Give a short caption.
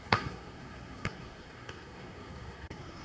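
A basketball bouncing on paving stones.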